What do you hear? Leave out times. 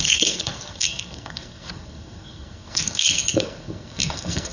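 Metal ID tags on a dog's collar jingling in about five short bursts as the dog moves its head.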